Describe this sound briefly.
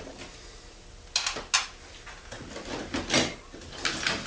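A small two-stroke generator being shifted and turned on a wooden workbench.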